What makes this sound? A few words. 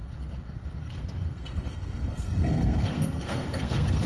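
diesel engine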